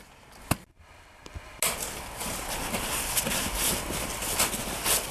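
Snow shovels knocking into packed snow a couple of times, then, after a brief break, a steady rough rustling noise with scattered crackles.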